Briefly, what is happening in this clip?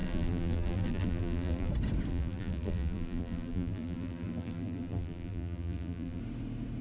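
Low rumble of a 2013 Toyota 4Runner SR5 heard from inside the cabin as it crawls along a dirt trail: engine drone and tyres rolling over dirt and rock, with scattered knocks.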